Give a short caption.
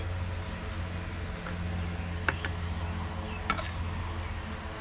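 Metal serving spoon clinking against ceramic plates as fried rice is dished out: about half a dozen sharp clinks, mostly in close pairs, over the steady low hum of an electric fan.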